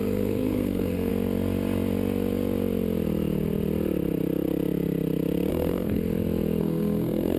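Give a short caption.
Dirt bike engine running under load, its revs climbing and dropping back over and over as the rider works the throttle along the trail.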